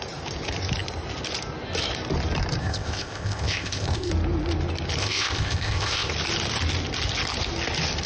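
Plastic courier mailer bag crinkling and rustling as it is picked up, turned over and slid across a silicone work mat, with irregular crackles and small taps, over a steady low hum.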